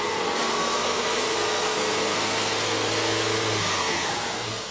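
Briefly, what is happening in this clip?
Subaru Legacy 2.5i's EJ25 2.5-litre flat-four boxer engine, heard at the open engine bay. It idles.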